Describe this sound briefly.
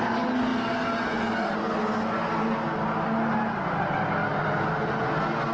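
A pack of banger racing cars running together round a shale track, their engines making a loud, steady, mixed drone of several wavering tones.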